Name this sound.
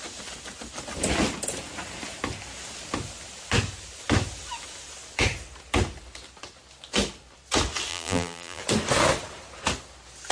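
chopping blade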